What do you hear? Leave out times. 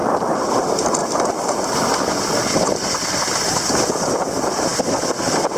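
Skis sliding and scraping over groomed snow while skiing downhill, with wind rushing over the microphone; a steady rushing noise without pauses.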